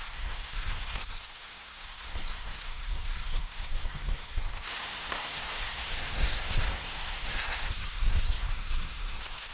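Charcoal fire under whole chickens on bamboo spits: a steady hiss of sizzling fat and juices with scattered crackles and pops from the coals. A low rumble comes and goes underneath.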